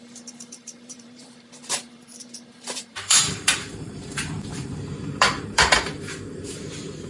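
A portable cassette-type gas stove is lit with one sharp click of its igniter a little under halfway through. Its burner flame then runs with a steady low rumble, under a few knocks and clanks as a pot is handled on the stove.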